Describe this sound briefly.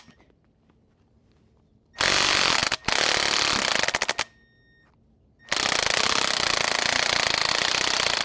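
Electric impact wrench hammering in short bursts as it unscrews the fine-thread top nut of a Harley-Davidson Road King Special front fork leg held down against its spring preload.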